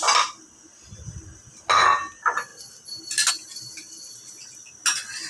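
Kitchenware clinking and knocking: about five separate short hits of dishes or utensils being handled, the loudest about two seconds in.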